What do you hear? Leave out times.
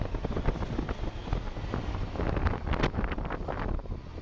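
BMW K1200R Sport's inline-four engine under way, its pitch climbing and dropping back several times as the bike pulls through the gears, with wind buffeting the camera's microphone.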